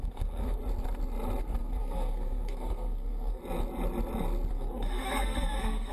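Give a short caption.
Mountain bike riding fast down a dirt singletrack: a steady low wind rumble on the low-mounted GoPro's microphone, with the knobby tyres rolling over the trail and many small rattles and knocks as the bike goes over bumps.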